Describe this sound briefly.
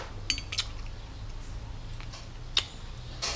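Metal spoon clinking and scraping against a ceramic soup bowl.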